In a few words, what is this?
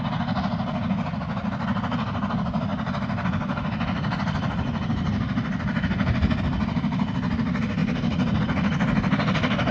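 steam train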